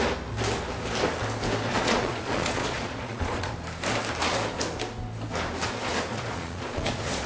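Paper and plastic sheeting crinkling and rustling as it is rolled and pushed into a bundle by hand, in irregular bursts of crackle.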